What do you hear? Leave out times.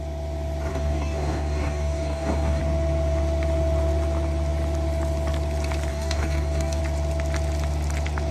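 SANY SY50U mini excavator's diesel engine running steadily under load while it digs.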